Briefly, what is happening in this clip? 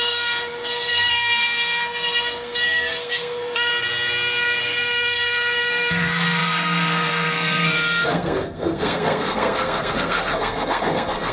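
Dremel rotary tool grinding into the aluminium wing spar to trim a slot. A high-pitched motor whine shifts in pitch as the load changes and alternates with stretches of harsher grinding as the bit bites the metal.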